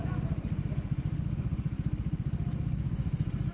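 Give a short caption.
A motorcycle engine idling with a steady low rumble.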